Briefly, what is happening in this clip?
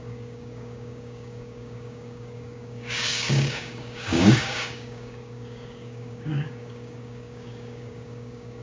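Steady electrical hum.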